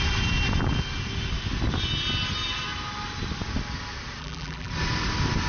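Road traffic moving slowly through floodwater: a steady rumble of engines and tyres in standing water. A sharp thump comes about half a second in, and the traffic noise dips in the middle and swells again near the end.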